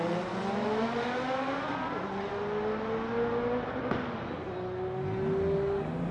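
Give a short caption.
Drag-race launch of a Dodge RAM 1500 TRX, its 6.2 L supercharged Hemi V8 running alongside a tuned hatchback.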